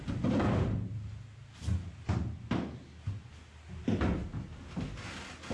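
A series of hollow knocks and thumps, about seven, the loudest about half a second in, as a plywood floor panel is set down and shuffled into place on an aluminium boat hull's frames. Steady heavy rain hisses underneath.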